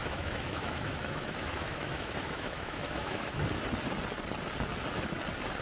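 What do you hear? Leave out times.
Heavy rain falling steadily on a tent, with low rumbles of thunder swelling in several times.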